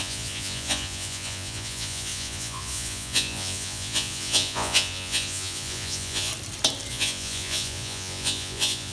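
Sliced onion and garlic sizzling in hot oil in a wok while a metal skimmer stirs them, scraping and clinking against the pan many times at irregular intervals. A steady low hum runs underneath.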